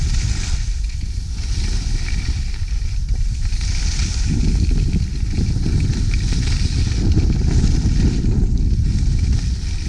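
Skis sliding and carving on snow, a hiss that swells and fades with each turn every second or two, over a heavy rumble of wind on the action camera's microphone.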